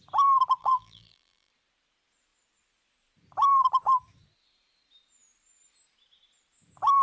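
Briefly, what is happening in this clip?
Zebra dove (perkutut) cooing.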